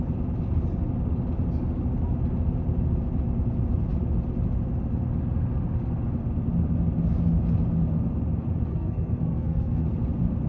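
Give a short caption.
Running noise heard inside a 2020 Isuzu Erga city bus under way: a steady diesel engine drone and road rumble, with an engine tone that comes and goes. A few short knocks or rattles are heard along the way.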